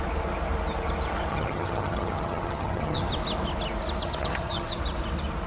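Diesel-electric locomotives of a freight train approaching at a distance with a low, steady rumble, while a bird chirps in quick runs over it from about half a second in. A single sharp click comes about two-thirds of the way through.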